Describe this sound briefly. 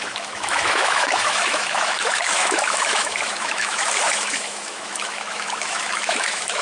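Small waves lapping on a lakeshore.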